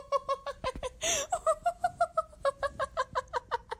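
A person laughing hard and continuously: a rapid, high-pitched run of 'ha-ha' pulses, about six a second, broken by a sharp gasping in-breath about a second in.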